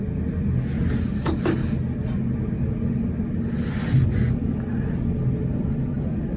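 Otis lift car travelling, a steady low hum and rumble heard inside the cabin. There are a couple of sharp clicks just before one and a half seconds in and a single thump about three and a half seconds in.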